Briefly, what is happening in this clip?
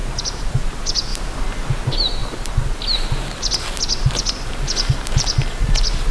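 Outdoor ambience of small birds chirping, with short high calls repeated throughout and a few quick downward-sliding notes, over a low wind rumble.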